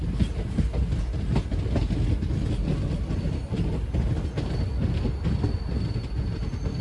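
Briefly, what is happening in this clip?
Passenger train heard from the side of a moving coach: a steady rumble with wheels clattering rapidly over the rails.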